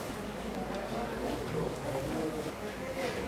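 Several people talking at once, their words indistinct, over a steady low rumble.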